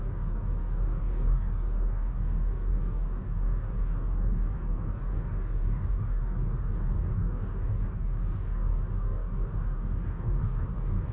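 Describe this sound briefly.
Audi A1 1.6 TDI four-cylinder diesel car driving at a steady pace: a constant low rumble of engine and road noise that neither rises nor falls.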